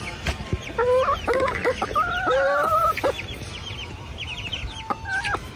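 Backyard hens clucking as they peck for mealworms, with a run of loud squawking calls about half a second in and a short call near the end. Short high chirps and a few sharp ticks are heard through it.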